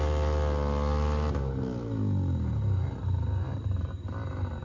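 Engine revved hard and held at high pitch for about a second and a half, then falling away to a lower, rougher running, as the vehicles work through deep mud.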